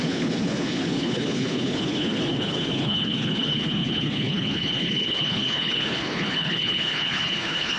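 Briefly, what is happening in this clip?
Ilyushin Il-76 four-engine turbofan jet engines running at takeoff power: a steady deep rushing noise with a high whine on top.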